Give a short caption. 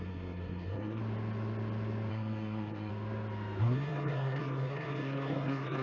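New Holland LS65 Turbo skid steer's turbo diesel engine running.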